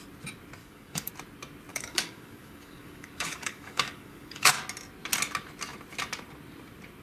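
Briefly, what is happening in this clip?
Irregular clicks and knocks of plastic printer parts being handled: rollers of an HP LaserJet 5L/6L paper pickup assembly slid along their metal shaft and fitted into the plastic frame. A few clicks stand out sharper than the rest.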